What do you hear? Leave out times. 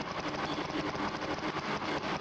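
Paintball marker firing in a rapid, unbroken stream of shots, with a steady hum underneath.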